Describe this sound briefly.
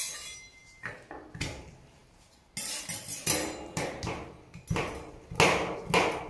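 Metal ice-cream-roll spatulas chopping a chocolate egg shell on a steel cold plate, giving sharp knocks and clinks of metal on metal.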